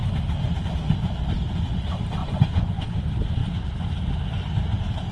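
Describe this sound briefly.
Low, steady rumble of a passenger train running away along the track, easing slightly as it draws off, mixed with wind buffeting the microphone.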